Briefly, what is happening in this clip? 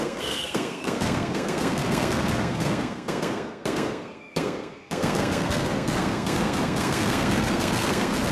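Mascletà pyrotechnics: dense strings of ground-level firecrackers cracking in rapid succession, with many short falling whistles from whistling fireworks through the first part.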